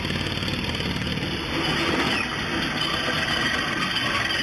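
Small vehicle powered by a three-cylinder compressed-air engine driving across gravel, with a loud, steady running noise.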